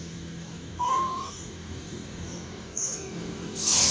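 Animal calls: one short whistle-like call about a second in that rises and then holds, and faint high chirps scattered around it, over a low steady hum. A brief hiss comes near the end.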